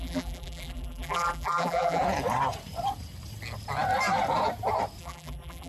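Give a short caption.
Domestic geese honking in several short bouts of calls.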